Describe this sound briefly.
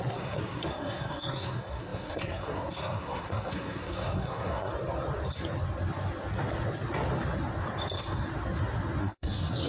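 Scattered small crackles and clicks of dry fallen leaves being stepped on and disturbed, over a low steady outdoor rumble.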